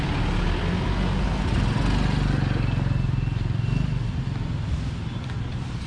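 Street traffic: a motor vehicle engine running close by, its low rumble swelling about two seconds in and easing off toward the end.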